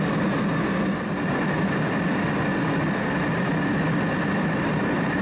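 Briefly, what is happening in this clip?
Steady cabin noise of a jet airliner in cruise, heard from inside the cabin: the engine and the air rushing past the fuselage make an even rushing sound over a low hum.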